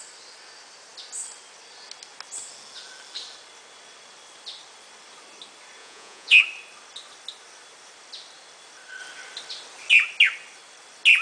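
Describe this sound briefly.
Swallow-tailed manakin (tangará) calling.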